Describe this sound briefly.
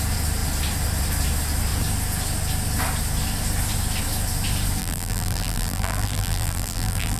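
Steady restaurant kitchen noise: a continuous rush with a low hum, and a few faint light clicks.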